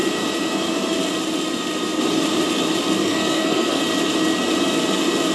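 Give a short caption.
Electric mixer-grinder motor grinding coconut chutney in its jar.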